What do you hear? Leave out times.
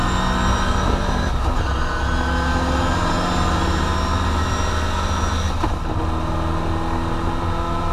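Triumph TR4 race car's four-cylinder engine heard from inside the cabin, running hard under racing load: its pitch climbs steadily and drops back sharply at each of several upshifts.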